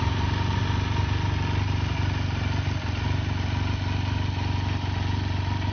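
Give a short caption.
A 1989 Yamaha XTZ 750 Super Ténéré's liquid-cooled 750 cc parallel-twin engine idling steadily at standstill.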